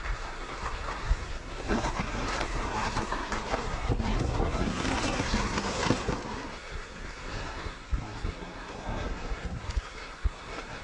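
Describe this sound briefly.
Wind buffeting an action camera's microphone on a fast mountain-bike descent, with the knocks and rattles of the bike's tyres and frame over rough, loose dirt.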